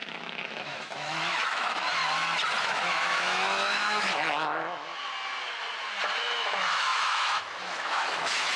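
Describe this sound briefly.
Rally car engines at full throttle.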